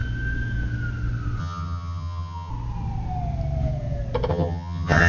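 Police siren wailing faintly: one long, slow rise and fall in pitch. A louder sound cuts in just at the end.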